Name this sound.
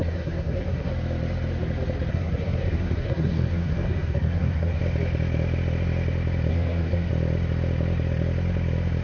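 motorcycle engine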